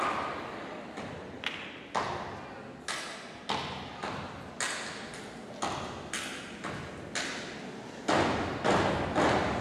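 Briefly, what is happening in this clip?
Step team stomping and clapping in unison on a wooden stage.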